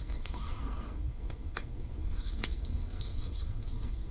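A B7971 Nixie tube's wire pins scraping and clicking as they are worked into a SmartSocket board's socket pins, a very tight fit, with a brief squeak under a second in.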